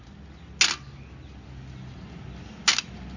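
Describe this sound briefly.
Hand tools striking and clinking on metal engine parts: scattered sharp metallic taps.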